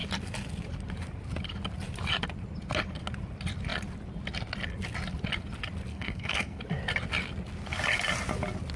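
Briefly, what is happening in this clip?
Hand digging tool scratching and scraping through dump dirt and leaf litter, with irregular crunches and a few sharper knocks against buried debris.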